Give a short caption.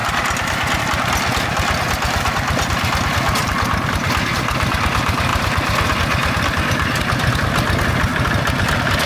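Quick G1000 two-wheel hand tractor's single-cylinder Yanmar diesel engine running steadily with a fast, even chugging beat as it tills a flooded rice paddy.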